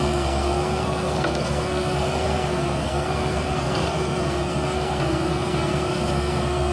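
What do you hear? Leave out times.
Bulldozer's diesel engine running steadily with a constant whine over a low rumble, with a few sharp knocks along the way.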